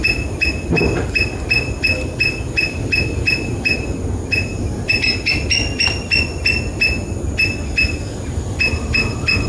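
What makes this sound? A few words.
animal call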